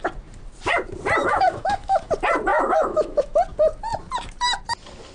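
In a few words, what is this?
cow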